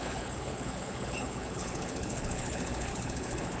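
Steady fan and machine noise from running laser-engraving equipment: an even whooshing hum with a faint high whine.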